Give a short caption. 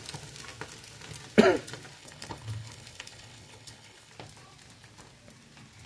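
Egg dosa sizzling and crackling on a hot tawa, with a flat metal spatula scraping the pan as it is worked under the dosa.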